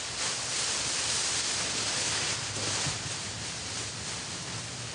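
A thin covering sheet rustling in repeated swishes as it is pulled off a large clay sculpture, louder over the first few seconds and then settling to a softer rustle.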